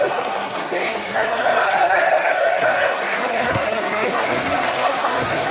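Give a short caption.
Basketball bouncing and dribbling on an indoor court floor during a pickup game, with repeated knocks of the ball and players' feet in a large hall.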